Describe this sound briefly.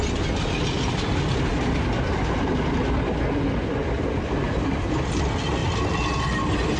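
Passenger train carriages rolling past at close range, wheels clattering on the rails.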